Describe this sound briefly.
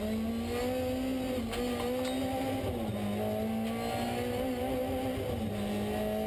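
BMW 318is E36 rally car's four-cylinder engine pulling hard, heard inside the cabin: the revs climb.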